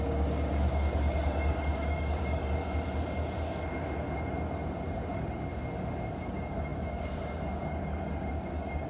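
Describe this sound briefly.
Freight train rolling slowly past with its wheels squealing on the rail.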